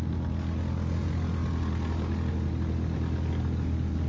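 ATV engine held at steady high revs while its wheels spin and churn through deep muddy water; the quad is bogged down.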